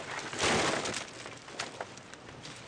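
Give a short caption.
Steady spattering and splashing noise of water and wet handling at a seafood stall, broken by a few loud knocks and clatters.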